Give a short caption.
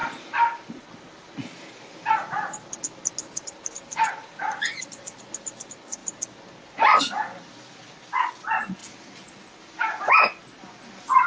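A dog barking and yipping in short, repeated barks, several coming in quick pairs.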